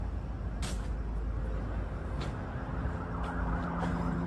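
Distant siren wailing, its wavering tone coming in about three seconds in over a low street rumble, with a few faint sharp cracks before it.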